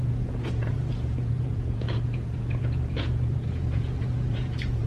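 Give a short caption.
Close-up chewing and mouth sounds of a person eating by hand: scattered soft smacks and clicks over a steady low hum.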